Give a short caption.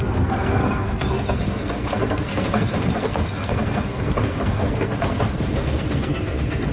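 Sugarcane crusher machine running steadily: a low mechanical hum with many small clicks and clatter.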